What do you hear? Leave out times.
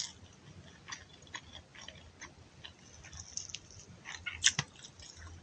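Close-up eating sounds: chewing, and fingers working rice on a plate, heard as a string of irregular short clicks and smacks.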